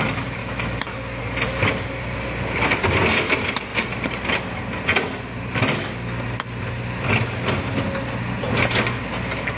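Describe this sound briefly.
Sumitomo SH210 hydraulic excavator's diesel engine running steadily under load, with irregular knocks and clatter of stone throughout.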